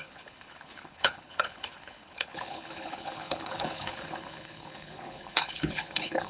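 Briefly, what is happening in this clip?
Chinese bayberries boiling in a pot, the liquid bubbling and popping.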